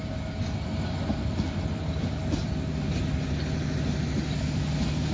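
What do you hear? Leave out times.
Diesel-hauled passenger train passing close by: the locomotive engine runs while steel wheels rumble and clatter over the rails, with some thin wheel squeal.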